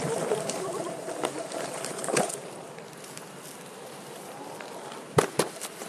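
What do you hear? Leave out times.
Onewheel boards rolling over pavement.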